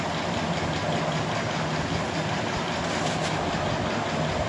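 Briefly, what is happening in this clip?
Steady background noise, an even hiss with a faint low hum, holding level throughout.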